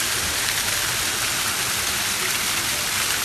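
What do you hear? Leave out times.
Splashing of a plaza fountain's ground-level water jets falling back onto the pool and paving.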